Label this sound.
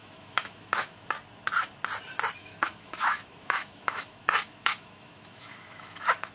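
spoon scraping pot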